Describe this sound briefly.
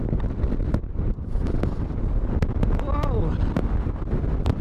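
Heavy wind buffeting the microphone while a Suzuki V-Strom adventure motorcycle rides slowly over a gravel track, a loud, steady low rumble broken by scattered sharp clicks.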